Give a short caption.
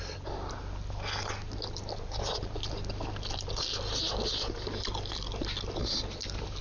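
A man chewing rice and buffalo innards curry, a dense run of wet smacking and crunching clicks from his mouth.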